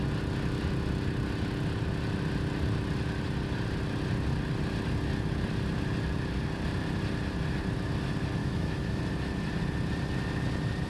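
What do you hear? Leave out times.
Homebuilt gas turbine jet engine running at about idle: a loud, steady roar with a whine that rises slightly and eases back.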